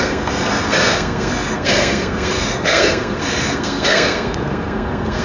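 A man breathing hard and fast after heavy barbell lifting, about one loud gasping breath a second.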